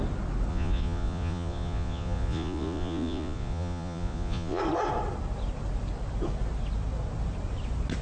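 A dog barking twice in quick succession about four and a half seconds in, over faint bird chirps, with one sharp click near the end.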